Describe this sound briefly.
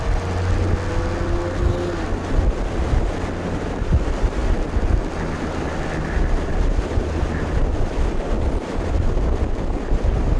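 Wind rushing over the microphone of a moving Aprilia RS250 motorcycle.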